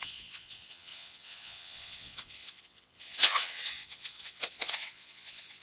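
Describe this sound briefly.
Ice cracking slowly: a long run of small crackles and snaps, broken by a few sharp, louder cracks.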